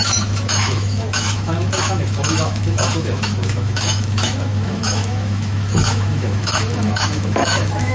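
Metal teppanyaki spatulas clinking and scraping on an iron griddle in irregular taps, over a faint sizzle of food cooking and a steady low hum.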